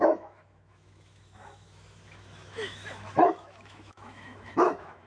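St. Bernard barking three times in short single barks, one near the start and two in the second half.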